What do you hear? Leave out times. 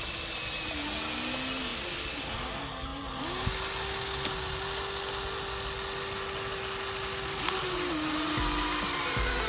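Electric motors of a Huina remote-control toy excavator whining as it works its arm and bucket, the pitch gliding up and down as the motors start, hold and stop.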